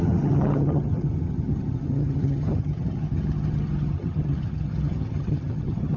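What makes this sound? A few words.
lawn tractor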